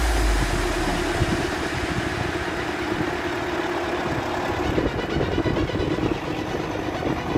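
Belarus MTZ-82 tractor's four-cylinder diesel engine running steadily while working a front loader, its note growing a little stronger about four and a half seconds in as the tractor pulls away.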